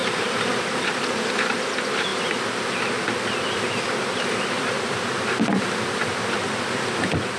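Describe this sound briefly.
Honeybees from an opened nucleus colony buzzing steadily, with many brief louder buzzes as single bees pass close.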